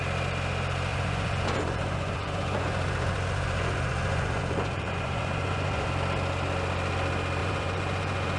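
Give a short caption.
A New Holland LX885 skid steer's 3.2-litre three-cylinder turbo diesel runs at a steady speed while the machine drives and turns on gravel. A few light knocks can be heard over the engine.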